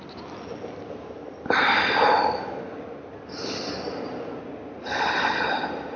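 A woman's audible breathing during a yoga stretch: three deep breaths, the first and last strong and the middle one softer.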